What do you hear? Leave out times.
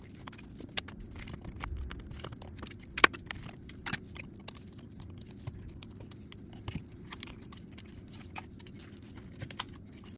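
Scattered sharp clicks, taps and light scrapes of small tools, screws and parts as the logic board of a 13-inch MacBook Pro A1708 is unscrewed, unclipped and lifted out of its aluminium casing, over a low steady hum.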